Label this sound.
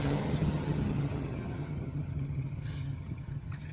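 garbage truck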